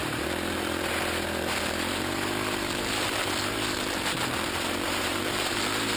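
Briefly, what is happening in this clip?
Single-cylinder dirt bike engine at racing speed.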